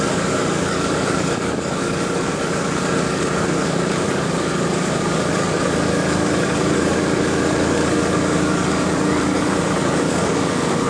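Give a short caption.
Small motor scooter engine running steadily while riding, pulling up a curving uphill road.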